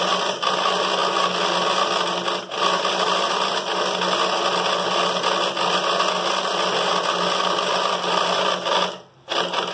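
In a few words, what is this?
electric motor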